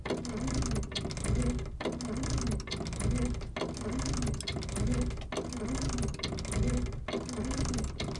Bivilliers (Orne)
Église St-Pierre
La volée manuelle - mécanisme seul